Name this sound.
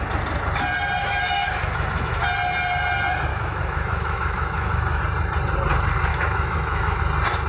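horn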